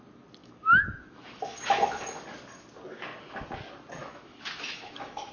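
Australian cattle dog at play with a small toy on a wooden parquet floor. About half a second in there is a thump with a short rising squeak, the loudest moment, then scuffling of paws and toy in uneven bursts.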